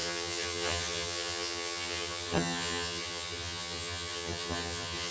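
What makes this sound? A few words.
frying food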